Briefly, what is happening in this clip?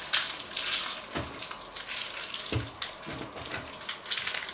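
Rustling and crackling with many small irregular clicks and clatters as rubbish and small tools are handled and rummaged through on a worktable.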